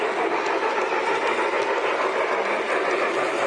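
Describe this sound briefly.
LGB garden-scale model train running close by, its gear drive and wheels on the track making a steady, dense mechanical clatter. A small coaxial RC toy helicopter's rotors spin up on the flatcar and it lifts off.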